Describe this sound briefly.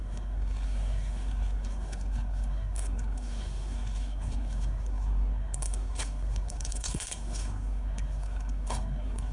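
Clear slime with foam beads being stretched, squeezed and folded by hand, with a handful of sharp pops scattered through.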